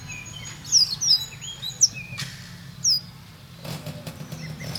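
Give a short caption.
Van Hasselt's sunbird (kolibri ninja) calling in short, high, sharply falling chirps, about half a dozen spread across the stretch, some in quick pairs.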